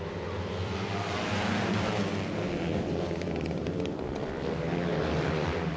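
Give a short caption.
A pack of winged outlaw go-karts' engines accelerating on the green flag.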